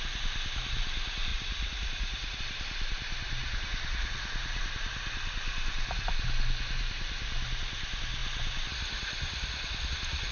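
Mountain stream and small waterfalls cascading over rocks: a steady rush of water.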